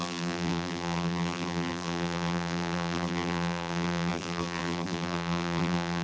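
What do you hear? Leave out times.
Steel spatula stirring thick pav bhaji in a metal pan, scraping and clacking against the pan several times, over a steady low mechanical hum.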